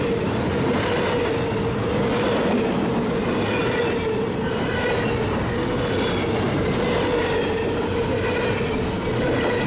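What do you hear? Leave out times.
Double-stack container well cars of a Norfolk Southern intermodal freight train rolling past close by: a loud, steady rumble of steel wheels on rail with a rhythmic clickety-clack, and a steady tone running through it.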